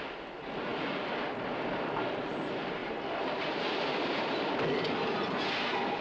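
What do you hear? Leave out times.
Press-shop machinery noise: a large stamping press line and sheet-metal panels on roller conveyors, a steady clattering din with several metallic clanks.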